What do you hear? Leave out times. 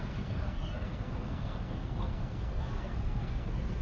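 Busy street-market ambience: many passers-by talking over a steady low rumble of motorcycle and tricycle engines.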